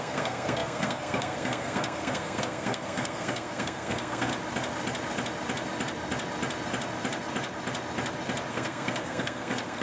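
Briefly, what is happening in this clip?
Iowa-style high-speed barbed wire machine running at speed: a fast, continuous mechanical clatter over a steady hiss.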